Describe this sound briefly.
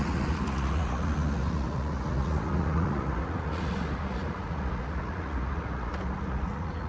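Road traffic with a steady low engine rumble.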